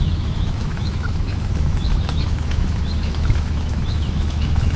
Recording around a lake during a storm. We observed during the recording thousand of baby frog around us.
made by Martiño y Madeleine
28 mai 2018 14h34
recorded with PCM D-100